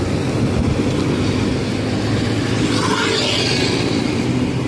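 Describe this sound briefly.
Steady low engine hum of a vehicle driving along the road.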